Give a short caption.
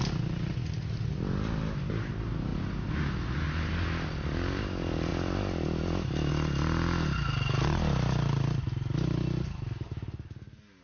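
Dirt bikes racing past one after another, their engines revving hard, the pitch rising and falling with throttle and gear changes.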